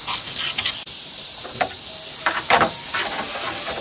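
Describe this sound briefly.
Steady high-pitched insect chorus, with scattered light clicks and rustles as bamboo poles are lashed together with thin binding.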